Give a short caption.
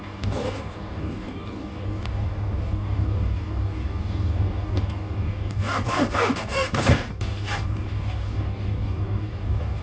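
Hacksaw cutting a thin wooden strip in three short bouts of quick back-and-forth strokes.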